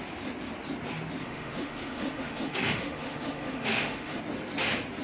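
Graphite pencil scratching on drawing paper while shading hair: light scratching at first, then three louder strokes about a second apart starting around two and a half seconds in.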